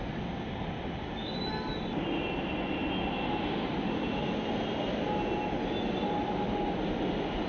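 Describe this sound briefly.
A Delhi Metro train running on the elevated track: a steady rumble with thin high wheel squeals that come and go, getting gradually louder.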